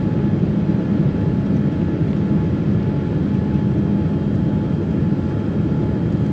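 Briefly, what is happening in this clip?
Steady cabin roar of a Boeing 787 in its climb after takeoff, heard from a window seat over the wing.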